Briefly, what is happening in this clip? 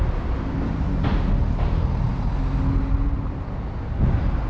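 Outdoor road ambience: a steady low rumble of wind on the microphone and passing traffic.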